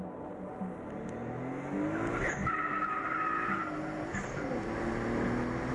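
Nissan 300ZX's 3.0-litre V6 accelerating hard, the revs climbing through one gear, breaking at a gear change about two seconds in, then climbing again through the next gear. A high steady squeal sounds for about a second just after the change.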